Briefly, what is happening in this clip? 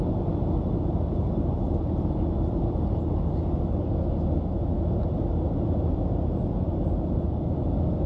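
Steady low rumble of cabin noise inside a Boeing 737 airliner, even and unbroken throughout.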